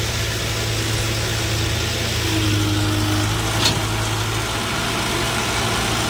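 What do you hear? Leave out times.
Case 770 backhoe loader's diesel engine running steadily close by, its pitch sagging briefly several times as the hydraulics work the digging arm.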